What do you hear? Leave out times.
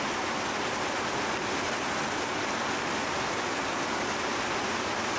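Whitewater rapid at about 300 cfs rushing steadily over boulders and ledges.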